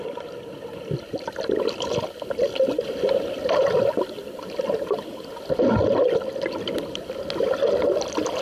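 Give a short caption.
Muffled water sloshing and gurgling picked up by a camera held underwater in shallow sea, over a steady hum.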